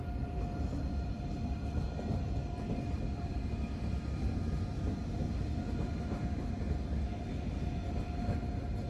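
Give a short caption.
ICE 3 high-speed electric train rolling slowly past at close range.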